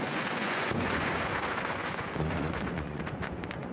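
Aerial firework shells bursting in quick succession, a dense, continuous rumble and crackle. Sharp reports come about a second in and again a little before halfway. Scattered crackling pops follow as the noise slowly fades.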